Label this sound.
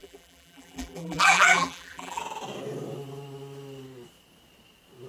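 dog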